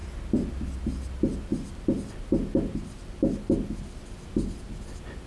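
Marker writing on a whiteboard: about a dozen faint, short strokes over roughly four seconds, then stopping.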